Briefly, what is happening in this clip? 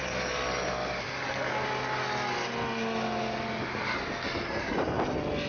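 Racing engines passing on a motor-racing circuit, several engine notes gliding and falling in pitch one after another.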